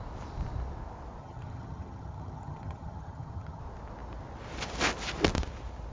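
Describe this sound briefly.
A 56-degree wedge striking through wet bunker sand.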